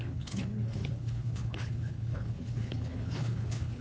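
Classroom room tone: a steady low hum under faint murmuring children's voices, with scattered small clicks and taps.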